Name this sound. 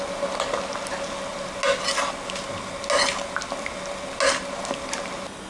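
frying food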